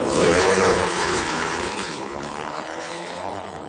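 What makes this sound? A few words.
motorcycle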